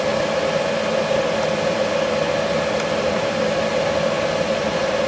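Steady background hiss with a faint steady hum: room tone, with one faint click about three seconds in.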